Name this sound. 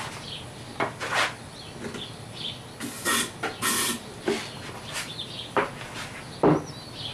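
ATV engine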